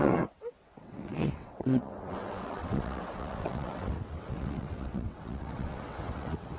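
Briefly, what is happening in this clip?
Laser-gun firing effects for a homemade prop ray gun.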